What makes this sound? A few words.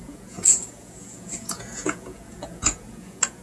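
screwdriver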